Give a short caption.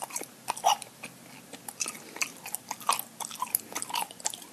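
Close-up chewing of a large wad of Bazooka bubble gum, wet smacks and irregular clicks.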